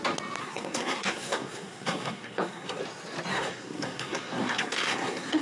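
Irregular light clicks, knocks and rattles as a wall-mounted split air conditioner's indoor unit is handled and shifted on the wall while its line set and drain line are fed in.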